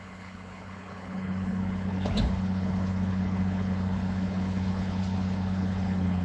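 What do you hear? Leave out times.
Heavy diesel engine of a construction machine running steadily with a low drone.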